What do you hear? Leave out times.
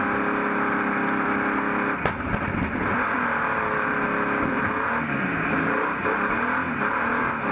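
Speedway stockcar engine heard from inside the car, revving hard, its pitch rising and falling repeatedly as the driver lifts off and accelerates around the dirt oval.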